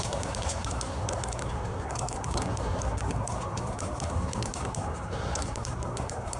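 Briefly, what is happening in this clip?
A teepee-stacked campfire of dry sticks crackling and popping as it catches.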